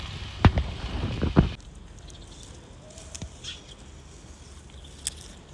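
Wood fire crackling and popping in a metal fire box, with a steady hiss and sharp pops. Less than two seconds in it cuts off abruptly to a quiet outdoor background with a few scattered faint ticks and clicks.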